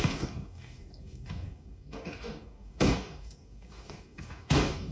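Kitchen handling sounds: three sharp knocks and clunks, one just after the start, one about three seconds in and the loudest near the end, with quieter rustling between them, as things are moved about and a milk carton is fetched.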